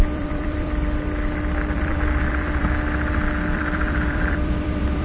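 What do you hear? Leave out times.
Steady hum over a low rumble.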